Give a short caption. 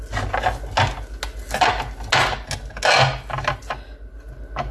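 Bare hands squishing and kneading a sticky, gooey mashed plantain dough in a glass bowl, rubbing and squelching in irregular bursts.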